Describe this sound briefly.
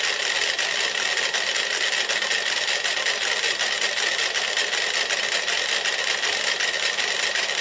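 Dozens of clockwork metronomes ticking at once on a shared platform, out of step with one another, so their clicks merge into a dense, steady rattle with no clear beat.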